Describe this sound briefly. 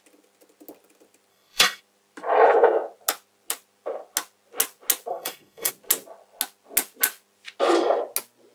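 Small magnetic balls clicking sharply as they snap onto each other, dozens of separate clicks at uneven intervals.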